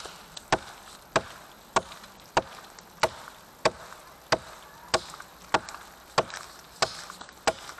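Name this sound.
hatchet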